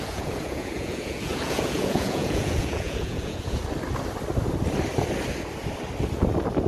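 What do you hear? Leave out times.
Wind buffeting the microphone, gusting irregularly, over the wash of small waves breaking on a sandy shore.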